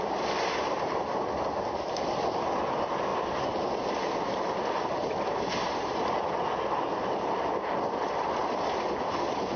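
Loud, steady rush of wind on a camera microphone held out the side window of a moving pickup truck, mixed with the truck's road noise.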